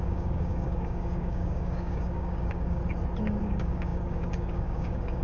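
Car engine idling steadily, heard from inside the cabin, with a few faint small clicks over it.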